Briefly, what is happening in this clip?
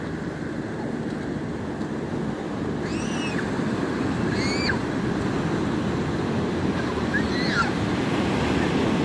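Ocean surf breaking and washing up the beach as a steady rush of noise, with four short high-pitched cries from children playing in the waves.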